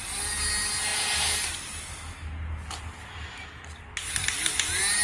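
Toy bubble gun's small battery-powered fan motor whirring, easing off about two seconds in, then starting up again about four seconds in with a rising whine that settles into a steady tone.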